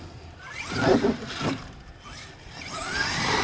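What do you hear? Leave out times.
RC monster truck motor whining as it revs up and down in repeated rising and falling bursts, with sharp thumps and knocks as the truck lands, hits ramps and tumbles on the dirt.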